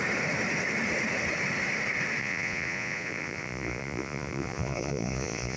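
Sea surf breaking and washing up a pebble beach, then draining back over the stones: a steady hiss of foam and moving water that eases a little midway.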